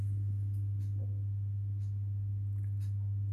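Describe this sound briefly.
Steady, low sine test tone at about 100 Hz: the signal feeding the CRT's deflection, 100 Hz on one channel and 100.5 Hz on the other.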